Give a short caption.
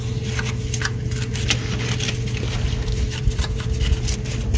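Scattered light clicks and rustling as gloved hands work an alternator's wiring-harness connector and its corrugated loom into place, over a steady low hum.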